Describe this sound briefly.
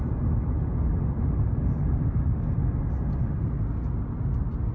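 Steady road noise of a car driving at highway speed, heard from inside the cabin: a low rumble of tyres and engine.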